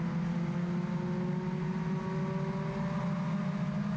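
VITA-01 race car's engine heard from the cockpit under full throttle. It shifts up right at the start, then pulls steadily with its pitch slowly rising as the car accelerates down the straight.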